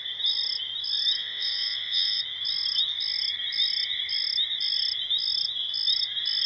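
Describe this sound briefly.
Crickets chirping.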